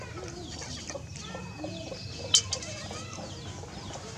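Chickens clucking in short, scattered calls, with one sharp click about two and a half seconds in.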